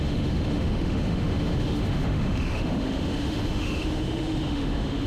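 Loud, steady wind rush on an FPV model plane's onboard camera microphone, with a hum that drifts up and down in pitch beneath it. Two short high beeps come about two and a half and three and a half seconds in.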